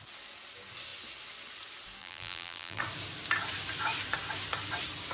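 Spicy napa cabbage with scallion and ginger sizzling in oil in a wok over a gas flame as it is stir-fried, the sizzle growing louder about a second in. From about three seconds in, the metal ladle scrapes and knocks against the wok several times as the wok is tossed.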